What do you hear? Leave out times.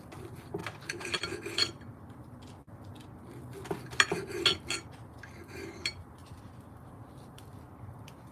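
Steel knife and fork clinking and scraping against a plate while cutting through a grilled pork chop, in short spells with pauses between.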